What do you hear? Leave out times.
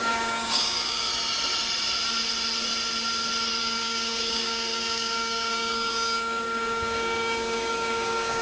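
The HSD spindle of an ATC CNC wood router runs with a steady whine of several held tones over the machine noise.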